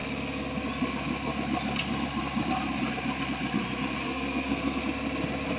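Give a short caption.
Mini excavator's diesel engine running steadily as the machine wades through deep water.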